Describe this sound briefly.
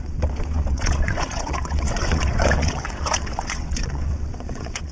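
Wind buffeting the microphone of a kayak-mounted camera, with low rumble that swells and eases, small water splashes and knocks against the kayak, and a faint steady hum underneath for most of the time.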